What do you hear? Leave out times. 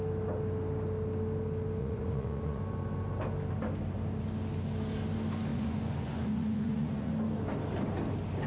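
Amphibious excavator's diesel engine running steadily.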